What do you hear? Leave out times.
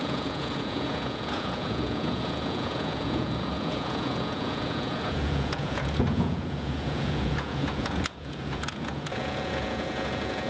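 Produce-packing conveyor machinery running.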